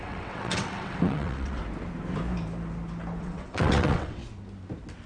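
A door banging shut about four seconds in, loud and sudden, over a low steady hum of room tone.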